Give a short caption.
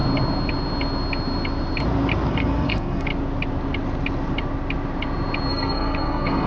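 Car engine running, heard from inside the cabin, with the even ticking of the car's flasher relay over it. A thin high-pitched whine comes and goes.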